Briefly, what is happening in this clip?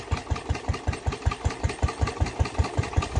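1932 Lister D type single-cylinder stationary engine running with a steady, even beat of firing strokes, under load from belt-driving three water pumps.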